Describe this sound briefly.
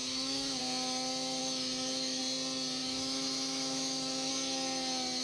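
Snowmobile engine held at high revs while climbing a snow slope, over a steady hiss.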